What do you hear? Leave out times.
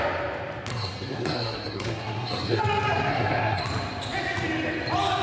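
Basketball bouncing on a wooden gym floor, repeated knocks, with voices calling out, all echoing in a large sports hall.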